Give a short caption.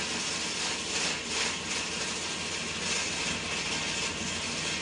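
Table saw running with its blade cutting into a 4x4 teak post that a cordless drill slowly rotates over it in a homemade table-saw lathe jig, turning the post into a round dowel. A continuous machine noise with rough, uneven cutting rasps.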